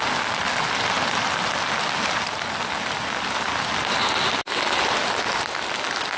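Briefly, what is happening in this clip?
Steady rain falling, with many separate drops ticking.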